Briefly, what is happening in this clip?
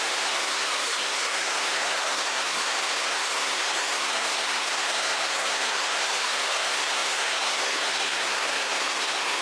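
Mountain stream cascading over waterfalls.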